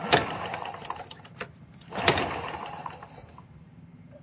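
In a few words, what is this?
rooster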